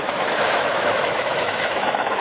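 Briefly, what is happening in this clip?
A train passing on the rails: the wheels make a steady noise that holds throughout, with no horn.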